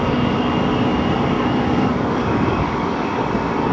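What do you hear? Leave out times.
Kawasaki Ninja sport motorcycle running steadily at highway speed, its engine blended with strong wind rush on the microphone.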